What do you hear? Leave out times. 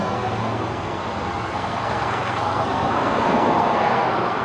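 Truck engines running as a 5-ton wrecker slowly tows a U-Haul box truck on a rope along the gravel road edge, with highway traffic swelling past several times.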